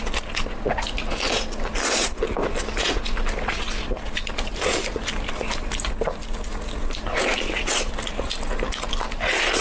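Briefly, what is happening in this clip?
Eating sounds: biting and chewing glazed pork ribs, with meat pulled off the bone by gloved hands, heard as many irregular clicks.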